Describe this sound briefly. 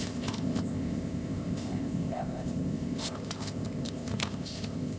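Store ambience: a steady low hum with faint voices in the background, and scattered sharp clicks and crackles from a hand handling the camera and the plastic packs.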